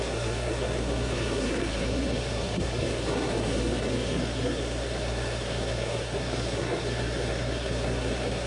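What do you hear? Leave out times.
A radio-controlled model excavator and dump truck running: a steady simulated diesel idle from a sound module, with short whines that rise and fall again and again as the models move.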